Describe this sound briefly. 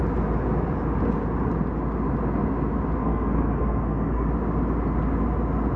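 Steady drone of the Airbus A320's engines and cabin air, heard inside the passenger cabin, with a few faint rustles and ticks of magazine pages being turned.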